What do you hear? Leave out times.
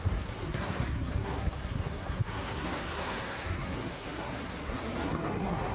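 Wind buffeting the microphone over the wash of waves along a sailboat under sail in a 10–12 knot breeze.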